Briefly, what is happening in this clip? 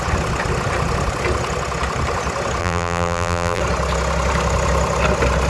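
Diesel engine of a Mauldin 1500 asphalt paver running steadily while the crawler-tracked paver drives about.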